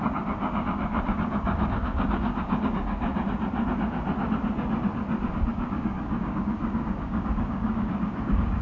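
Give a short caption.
LSWR S15 steam locomotive working a train in the distance, its chimney exhaust and running noise a steady sound that slowly grows louder as it approaches.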